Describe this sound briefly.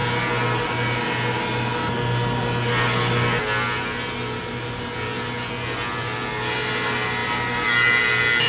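Woodworking machinery running with a steady hum.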